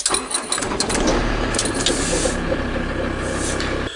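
A few key clicks, then a campervan's engine starts and runs at a steady idle.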